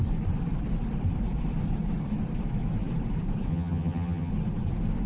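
Steady low rumble of background noise with small irregular low thumps, and no speech.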